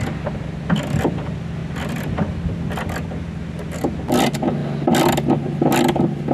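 Hand socket ratchet clicking in short strokes as screws are driven in. The strokes are spaced out at first and come quicker and louder in the second half.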